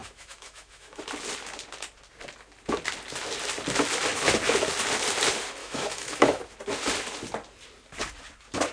Cardboard Box Wrapping Paper Open Close
Bag, Box, Cardboard, Floor, Paper, Place, Plastic, Unboxing, Wrapping